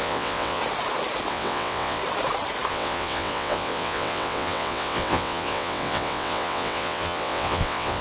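A small, fast-flowing stream rushing steadily, with a few scattered sharp ticks.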